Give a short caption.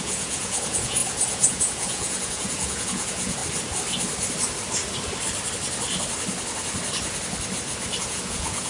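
Coloured pencil shading on paper: faint, soft scratching of small back-and-forth strokes.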